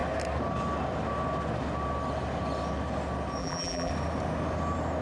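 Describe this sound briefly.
Baldwin diesel switcher locomotive running at low speed with a steady low engine drone.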